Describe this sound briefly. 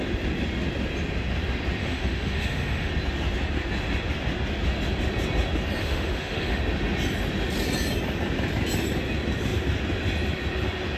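Freight cars of a long CSX freight train rolling past close by: a steady, loud rumble of steel wheels on rail that holds without a break.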